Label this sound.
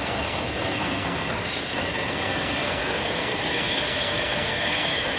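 freight train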